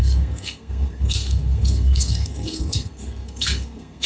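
Soft, irregular squishing and rustling, a string of short strokes, from disposable plastic gloves working sticky, butter-smeared dough on a silicone mat as the sheet is rolled up tightly into a log.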